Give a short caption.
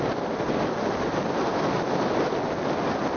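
Strong wind buffeting the microphone, steady and loud, over the rushing wash of rough surf surging against a stone sea wall.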